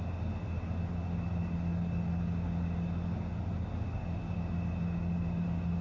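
A steady low hum that holds unchanged throughout, with no distinct clicks or knocks over it.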